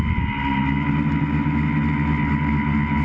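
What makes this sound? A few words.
drone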